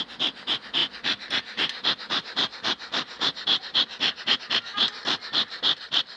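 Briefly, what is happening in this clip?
Hand-pumped Varrokom smoke gun puffing miticide smoke into a beehive to treat it for varroa mites.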